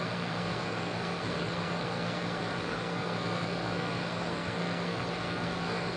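Steady room noise: a low, even hum under a soft hiss, with no change or separate event.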